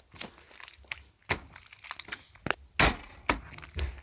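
Jiggly slime being squeezed and slapped roughly, giving an irregular run of sharp clicks and pops, the loudest about three seconds in.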